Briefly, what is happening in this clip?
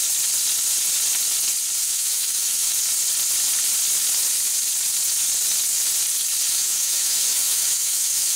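Chicken thigh pieces pan-frying in a steel frying pan over a gas flame: a loud, steady, high sizzle that doesn't let up.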